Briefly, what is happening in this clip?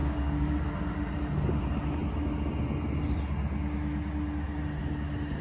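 A CSX freight train of tank cars passing, its diesel locomotives running with a steady drone and low rumble.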